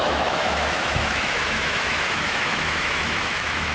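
Steady applause from a large crowd, an even rush of clapping that starts abruptly and holds level.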